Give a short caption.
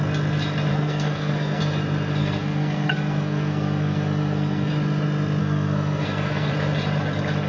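Maksindo MKS-SYB66 juice residue separator's electric motor running steadily with a low hum as it grinds soybeans and separates the pulp from the soy milk.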